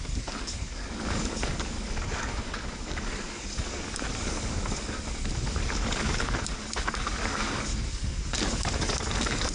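Wind buffeting the microphone and knobby tyres rumbling over a dirt trail as a Fezzari La Sal Peak mountain bike descends at speed, with sharp clicks and rattles from the bike and trail surface, thickest from about three and a half seconds in.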